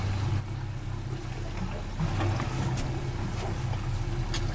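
Boat's twin outboard motors idling with a steady low hum, and a few faint clicks about three and four and a half seconds in.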